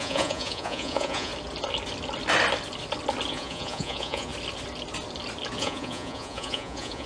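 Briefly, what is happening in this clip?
Water poured in a thin trickle into a glass bowl of sourdough starter, dribbling and splashing.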